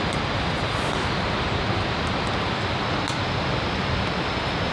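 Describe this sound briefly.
A twig fire burning in a small Bushbuddy wood-gas stove.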